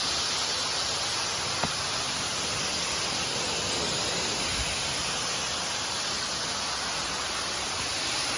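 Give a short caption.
Steady, even rush of a waterfall's falling water.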